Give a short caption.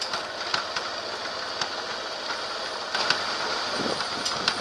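Ride noise from a motorcycle on a rough dirt road, heard through a bike-mounted camera: a steady hiss with frequent small clicks and knocks from bumps.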